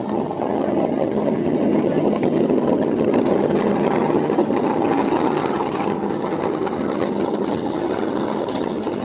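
Platform hand trolley rattling as it is pushed over the pavement, a fast continuous clatter that grows louder a second or two in, with voices of a crowd.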